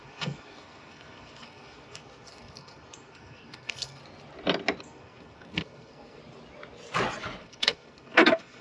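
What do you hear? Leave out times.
Keys jangling and scattered knocks, rattles and scrapes as a shed door is opened and shut and a mountain bike is handled.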